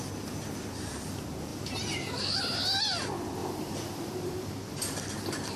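Bengal kitten meowing once, a single call bending up and down in pitch about two seconds in.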